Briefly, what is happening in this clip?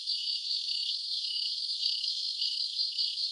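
Night chorus of autumn insects singing together: a steady, dense, high trilling with a lower chirp repeating at an even pace beneath it.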